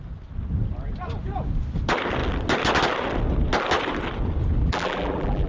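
Volley of shotgun blasts from several duck hunters firing at diving ducks over the decoys: about six shots in quick succession, starting about two seconds in, two of them nearly together. Wind rumbles on the microphone throughout.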